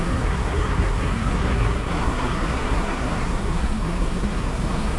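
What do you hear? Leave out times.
Diesel engine of a long-distance bus running under way, with road and tyre noise, heard from the driver's cab.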